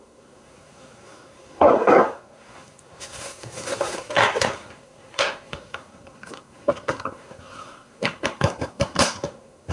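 Metal offset spatula scraping and clinking against a small saucepan and a plastic mould while tempered chocolate is spread, with a sharp clatter about one and a half seconds in. Near the end, a quick run of knocks as the chocolate-filled mould is tapped on the wooden counter to bring up air bubbles.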